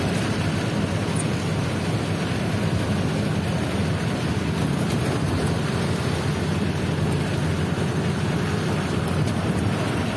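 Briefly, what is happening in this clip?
Vehicle engine running steadily while under way, under dense road and wind noise from the moving vehicle.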